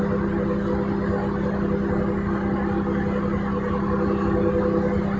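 Catamaran car ferry's diesel engines running steadily under way: a constant low hum with a few higher steady tones over an even rushing noise.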